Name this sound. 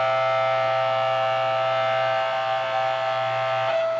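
log splitter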